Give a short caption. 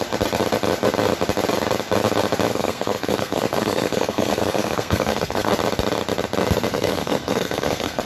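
A long string of firecrackers hanging beneath a hot-air balloon bursting in a rapid, continuous crackle.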